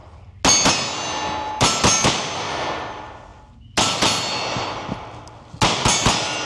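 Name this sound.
pistol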